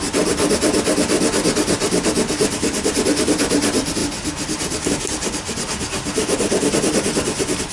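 Rapid up-and-down colouring strokes scratching across paper. The scratching is made loud by the stretched canvas backing behind the sheet, a funny noise; the strokes ease off briefly around the middle.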